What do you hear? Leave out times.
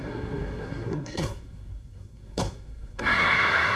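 Cricut Explore Air 2 cutting machine scoring and cutting a sheet of light cardstock.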